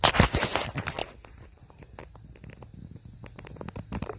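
Close rough rustling and scraping, loudest for about a second near the start, then faint scattered rustles and clicks.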